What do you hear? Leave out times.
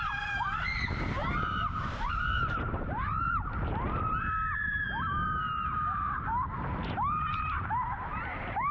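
Two women screaming and whooping again and again while riding an inner tube down a water slide.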